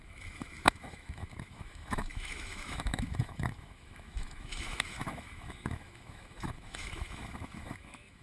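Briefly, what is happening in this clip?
Kayak paddling in seawater: paddle strokes splashing and water sloshing against a plastic sit-on-top kayak, with irregular sharp knocks and spray hitting the camera.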